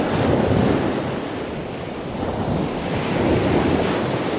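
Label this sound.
wind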